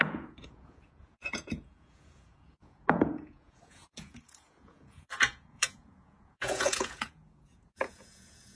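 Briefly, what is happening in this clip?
A quick series of short kitchen handling sounds: trays and plates knocked and set down, raw food handled, and clinks of dishes.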